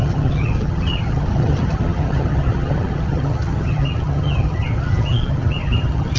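Small birds chirping: a few short chirps just under a second in, then a run of them in the second half, over a steady low rumble of outdoor background noise.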